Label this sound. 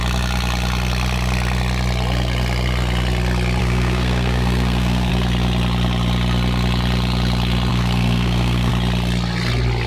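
car engine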